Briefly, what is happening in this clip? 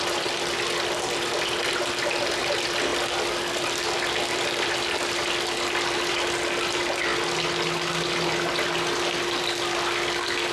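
Steady splashing and trickling of water from a pool fountain spilling into the pool, with a steady hum beneath it.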